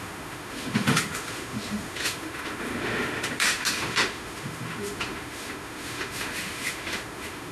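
Scattered clicks and knocks from handling an HP Spectre x360 convertible laptop, with a short rustle just before the loudest click about three and a half seconds in.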